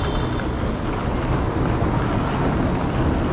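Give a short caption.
Steady outdoor rumble of traffic with wind buffeting the microphone.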